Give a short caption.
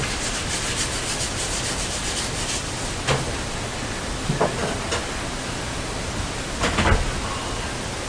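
Ghost-box app sweeping its sound banks.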